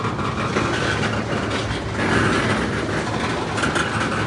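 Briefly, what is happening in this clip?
Loaded tank cars of a freight train rolling past, steel wheels running steadily on the rails.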